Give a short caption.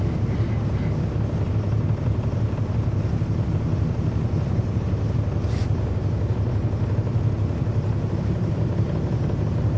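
Cummins ISL9 diesel engine of a 2009 NABI 416.15 transit bus heard from on board, running with a steady low rumble that holds an even pitch.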